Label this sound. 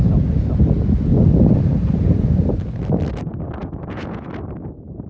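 golf drive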